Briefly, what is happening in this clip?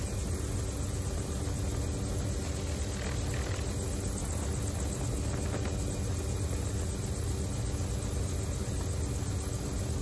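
Helicopter in flight, heard from inside the cabin with the doors off: a loud, steady drone of rotor and engine with a deep rumble and wind rushing past the open doorway.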